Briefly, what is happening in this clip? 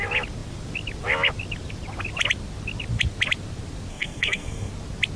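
Male common quail calling over and over: sharp, clipped notes in quick groups of two or three.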